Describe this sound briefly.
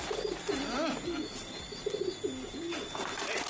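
Domestic pigeons cooing over and over, with a few short bursts of wing flapping.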